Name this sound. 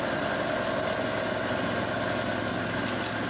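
metal lathe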